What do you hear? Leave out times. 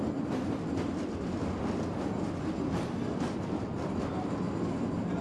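1919 Birney streetcar heard from inside the car while running along its track: a steady rolling noise of steel wheels on rail and the running gear, with a few faint clicks.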